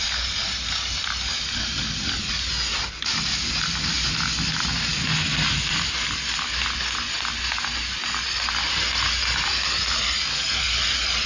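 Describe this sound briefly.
Aerosol spray can of rust reformer hissing in long, nearly unbroken passes.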